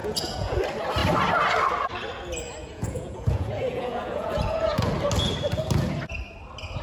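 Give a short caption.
Volleyball being struck and thudding on a hard sports-hall floor at intervals during a rally, with players' voices calling out. The hall makes both echo.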